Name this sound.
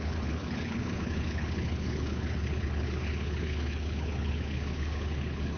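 diesel locomotive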